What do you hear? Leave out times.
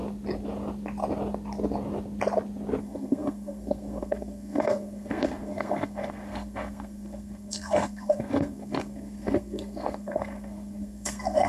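Refrozen shave ice being bitten and chewed close to the microphone: irregular crisp crunches.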